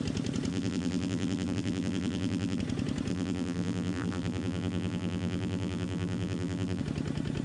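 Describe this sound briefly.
A small engine running steadily with a fast, even chugging.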